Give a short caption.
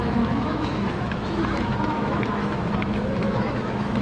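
Footsteps and talking of a crowd climbing a flight of stairs, with a steady low hum underneath.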